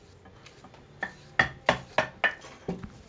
Young-CHUAN palanquin 永川大轎 - Wood scupturing
The traditional artisan using the graver to sculpture the delicate wood. 工藝師使用雕刻刀精細雕刻轎腳